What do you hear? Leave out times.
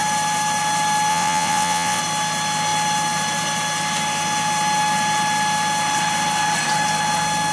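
Tormach 770 CNC mill's spindle running at a steady pitched whine while an end mill cuts the top rear of a Glock 26 Gen 5 slide for an optic dovetail, with flood coolant pouring over the cut.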